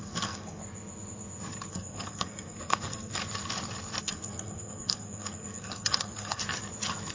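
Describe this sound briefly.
Irregular light clicks and taps of small parts and tools being handled on a workbench.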